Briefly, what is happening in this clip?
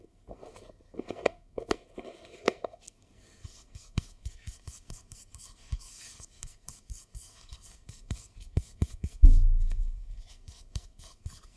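Hair gel being worked between the hands close to the microphone: many small sticky crackles and clicks.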